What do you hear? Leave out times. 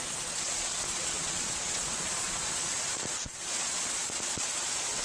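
Steady rain hissing, with scattered small drip ticks.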